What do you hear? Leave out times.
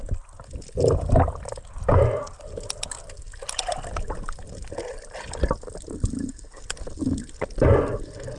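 Muffled water sloshing and bubbling, heard underwater, as a diver swims and dives, coming in uneven surges.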